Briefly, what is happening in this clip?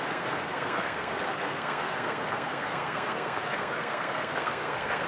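Steady rain: an even hiss that holds the same level, with no distinct drops or other sounds standing out.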